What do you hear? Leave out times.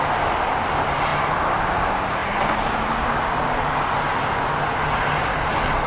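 Steady outdoor background rush picked up by the nest camera's microphone.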